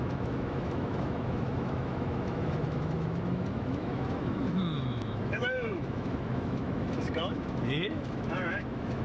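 Steady road and engine noise inside a car cabin moving at highway speed.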